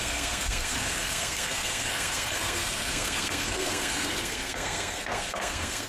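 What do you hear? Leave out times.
Diced eggplant, peppers, onion and tomato sizzling in oil in a nonstick frying pan, with a wooden spoon scraping and knocking against the pan as the vegetables are stirred.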